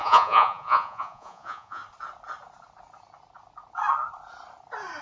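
Two men laughing hard: a run of breathy ha-ha pulses, about three or four a second, trailing off and growing fainter, then a fresh burst of laughter near the end that slides down in pitch.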